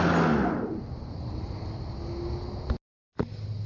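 Kobalt 80-volt cordless electric lawn mower's motor and blade winding down after the bail handle is released, its hum dying away over about a second to a faint hiss. A short click comes near three seconds, just before a brief dropout.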